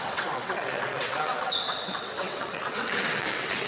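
Table tennis rally: the plastic ball ticks sharply off the bats and pings on the tabletop about every half second, then the exchange stops about one and a half seconds in. Voices in the hall follow.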